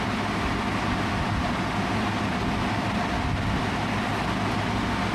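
Steady, unchanging droning noise with a low hum underneath. A short high hiss comes just before the end.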